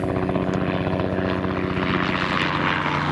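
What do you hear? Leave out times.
Light two-bladed helicopter flying past low, engine and rotor drone with a fast rotor beat.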